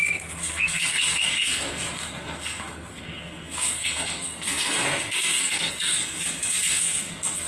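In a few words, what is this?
parrot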